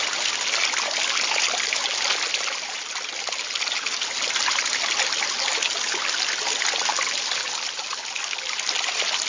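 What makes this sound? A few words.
water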